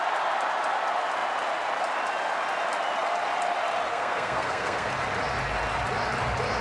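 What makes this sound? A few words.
tennis match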